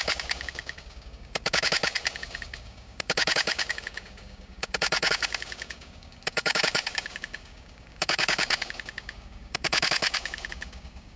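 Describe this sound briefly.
CO2 blowback airsoft replica of the FN Five-seven pistol firing.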